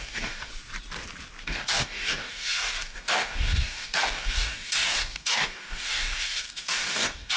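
Steel spade scooping cement mortar out of a metal wheelbarrow, giving about seven short, sharp scrapes roughly a second apart.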